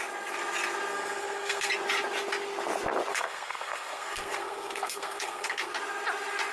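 Wooden folding stool being handled and set down on a tile floor: scattered clicks and knocks of wood, with two dull thuds about three and four and a half seconds in, over a steady hum.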